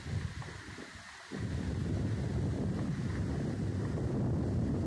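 Muddy floodwater rushing and pouring down a hillside in waterfalls, a steady wash of water noise with wind on the microphone, growing louder about one and a half seconds in.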